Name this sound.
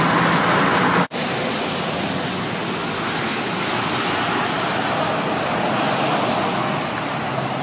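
ambient noise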